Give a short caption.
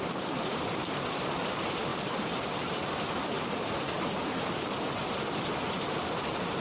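Steady rain: an even hiss with a fine patter of drops.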